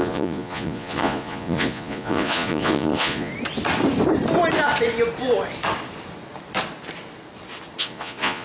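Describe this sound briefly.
A basketball dribbled and bounced on a concrete driveway during a game.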